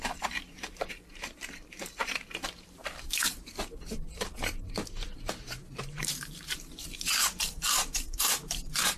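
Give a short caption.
Close-up eating sounds of crispy fried chicken and pickled radish being chewed.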